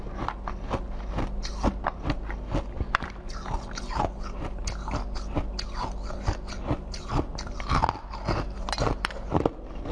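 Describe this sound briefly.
Close-miked crunching and chewing of frozen jelly pieces: a steady, rapid run of crisp bites and crackles with no pause.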